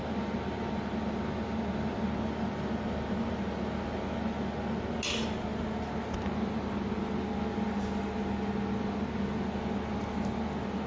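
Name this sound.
cooking pot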